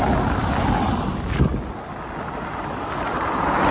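Wind rumbling on the microphone of a road cyclist riding on a highway, with a single sharp knock about one and a half seconds in. The rumble drops after about two seconds, and road noise then swells near the end.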